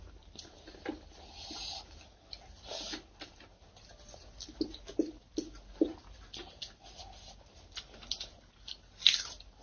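A person chewing a mouthful of rice and small fish eaten by hand: quiet, irregular mouth clicks and smacks, with one louder noise about nine seconds in.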